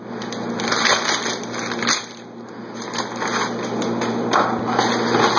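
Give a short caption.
Paper sandwich wrappers crinkling and rustling as burgers are unwrapped by hand, in irregular crackly handfuls.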